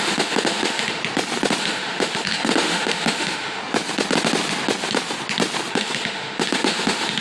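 Aerial fireworks exploding: a rapid, irregular string of sharp bangs and crackles, several a second, with brief lulls.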